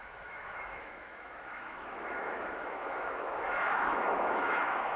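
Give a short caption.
Boeing 737-500's twin CFM56-3 turbofan engines on landing approach: jet noise with a steady high whine, growing steadily louder as the airliner nears.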